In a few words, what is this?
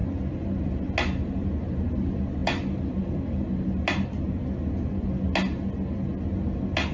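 metronome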